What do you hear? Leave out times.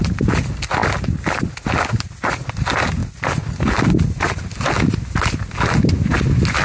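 Footsteps of a person walking at a steady, even pace on a gritty concrete path.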